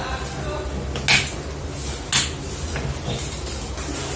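Two sharp clicks about a second apart, over a low background hum.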